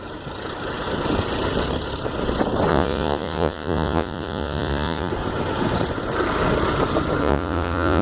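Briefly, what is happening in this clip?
Motorcycle engine running at low speed on a sandy dirt track, heard from the rider's seat, mixed with a steady rush of wind and road noise.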